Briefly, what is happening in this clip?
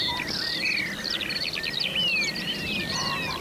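Chorus of many songbirds singing and chirping over one another.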